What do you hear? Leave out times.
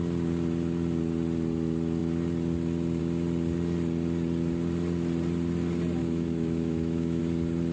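Kawasaki ZX-25R's 250 cc inline-four idling through a custom header and Akrapovic carbon slip-on muffler.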